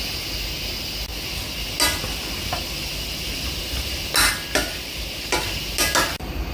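A wooden spoon stirring sliced onions and leek in a stainless steel pot, with about six sharp knocks of the spoons against the pot, the loudest about four and a half seconds in, over a faint steady hiss.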